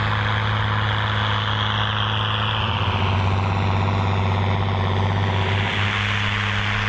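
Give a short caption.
Tractor engine running hard and loud with a steady deep drone.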